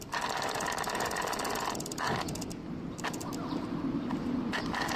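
Bicycle chain being run through a clip-on chain-cleaning box as the cranks are turned: rapid, steady clicking and rasping from the chain and drivetrain, in several spells with short pauses between them.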